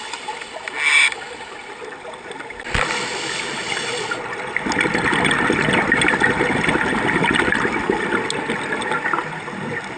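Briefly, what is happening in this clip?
Scuba regulator exhaust heard underwater through a GoPro housing.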